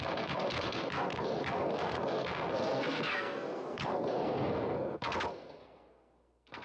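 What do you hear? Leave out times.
Battle gunfire.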